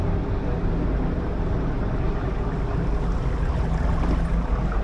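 Steady low rumble and hiss on the open deck of an expedition cruise ship, with no distinct events.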